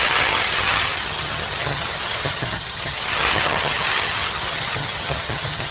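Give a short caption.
A fireworks display.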